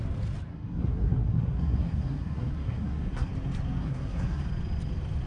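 Street traffic noise: a steady low rumble of passing vehicles, with a few faint brief high squeals and clicks over it.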